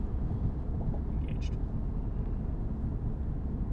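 Steady low road and tyre rumble inside the cabin of a Toyota Corolla driving at highway speed, with a brief hiss about one and a half seconds in.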